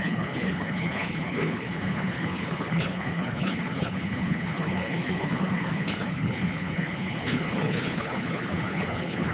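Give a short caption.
Steady roar of a commercial wok range's gas burner, with oil frying in the wok. A few sharp metal clinks come from the strainer and ladle against the wok.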